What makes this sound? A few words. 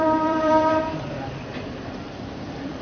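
train horn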